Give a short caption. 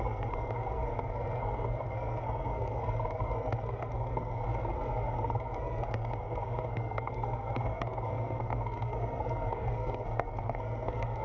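Steady wind and road rumble on a handlebar-mounted GoPro Hero 4's microphone as the bicycle rolls along, loud and deep, with faint scattered ticks.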